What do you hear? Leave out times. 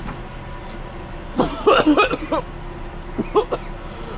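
A man coughing and groaning in short fits.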